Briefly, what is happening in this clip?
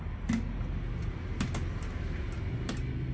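Scattered sharp plastic-and-metal clicks, about five, from a screwdriver and hands working on a stand fan's oscillation gearbox as it is screwed onto the motor housing, over a steady low hum.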